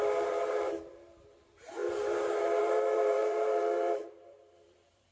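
Steam whistle of the C11-class tank locomotive C11 207 blowing two long blasts, about a second apart, the second a little longer than the first, with a hiss of steam under the tone.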